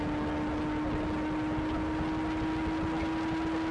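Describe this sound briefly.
Kawasaki ZX-25R's inline-four engine pulling steadily in fifth gear, its pitch rising slowly and evenly as the bike gains speed, under heavy wind rush on the camera microphone.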